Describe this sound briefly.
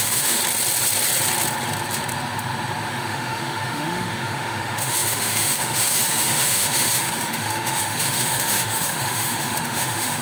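Steady hum with a crackling hiss that swells and fades: lettuce leaves sizzling in a wok over a gas burner.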